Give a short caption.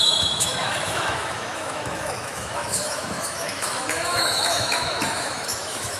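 Basketball being dribbled on a hardwood gym floor, with brief high squeaks of sneakers a few times and voices calling out across the court, all echoing in a large gym.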